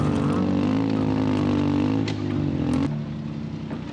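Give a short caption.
Small 660cc kei mini truck engine pulling steadily in low gear along a rocky dirt trail.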